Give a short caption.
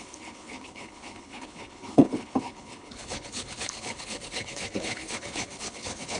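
Onion being grated on a flat metal hand grater over an enamel bowl.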